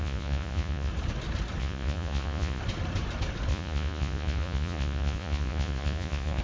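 Rumely OilPull tractor's slow-turning engine running at a steady, even exhaust beat as the tractor rolls along on steel wheels.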